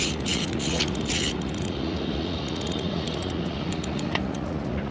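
Fishing reel being cranked, its gears whirring in even pulses about three a second, stopping about one and a half seconds in; after that only a few small clicks over a steady low hum.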